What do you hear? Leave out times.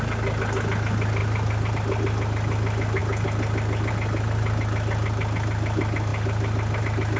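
2005 Mercedes-Benz Vito's 2.1-litre four-cylinder turbo diesel idling steadily, with a fast, even diesel clatter.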